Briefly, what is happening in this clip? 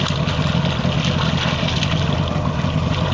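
Motorboat engine running steadily at low speed, a continuous low drone.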